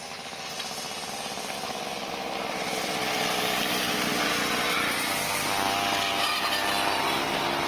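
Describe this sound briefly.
Small two-stroke moped engines buzzing as several mopeds ride past one after another.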